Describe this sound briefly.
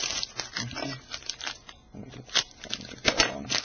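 Foil and plastic wrapper of a baseball card pack crinkling and tearing as it is opened by hand.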